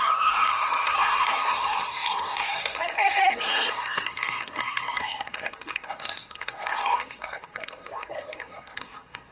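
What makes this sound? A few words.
cheering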